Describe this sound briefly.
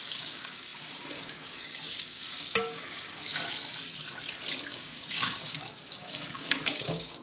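Kitchen tap running into a stainless steel sink, the water splashing over a cast iron skillet as it is washed and rinsed under the stream.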